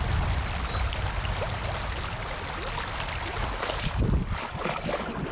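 Wind rumbling on the microphone over small waves lapping at a muddy lake shore, a steady noise with no voices.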